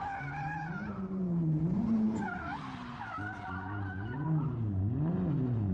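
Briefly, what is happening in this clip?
Drift car's engine revving up and down while its tyres squeal in a slide, the squeal a wavering high tone.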